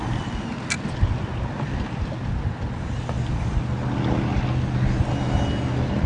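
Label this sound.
boat engine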